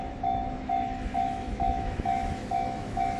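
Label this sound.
crossing bell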